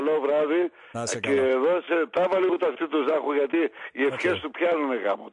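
Speech only: a radio host talking in Greek, with short pauses.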